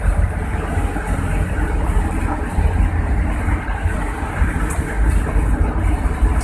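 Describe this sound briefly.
Steady low rumble of a vehicle's engine with road noise, heard from inside the cab while it crawls through a flooded road.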